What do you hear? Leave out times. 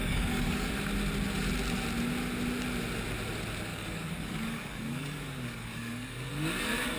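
Ski-Doo snowmobile with a Rotax 1200 4-TEC four-stroke three-cylinder engine running at a steady cruising pitch over the rush of wind and snow.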